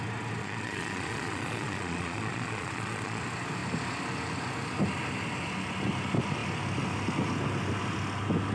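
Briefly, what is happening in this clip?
Busy city road traffic heard from a moving vehicle.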